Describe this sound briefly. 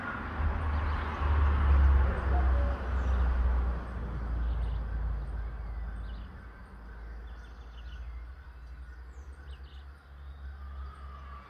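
Outdoor ambience.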